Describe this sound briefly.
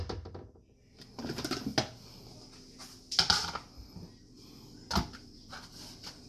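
Kitchen clatter: a string of short knocks and clinks from dishes and a bowl being handled and set down.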